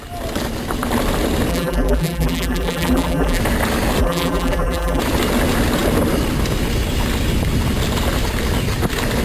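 Mountain bike descending a dusty trail at speed: a steady rush of wind on the microphone over the rumble of the tyres on the dirt.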